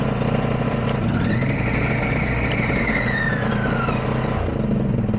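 Ride-on mower engine running steadily, with a whine that rises and then falls away about one and a half to three and a half seconds in. The mower has a belt fault that the owner takes for a dropped or displaced belt, possibly the cutting-deck drive belt.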